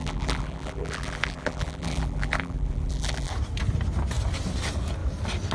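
Sheets of printer paper being handled, rustling and crinkling in a run of short, irregular crackles.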